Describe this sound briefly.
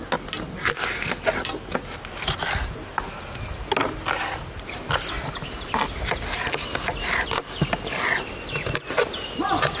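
Kitchen knife chopping green bell peppers on a wooden chopping board.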